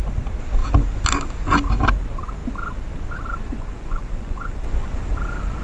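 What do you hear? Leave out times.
Raccoons foraging in a shallow stream close to a trail camera.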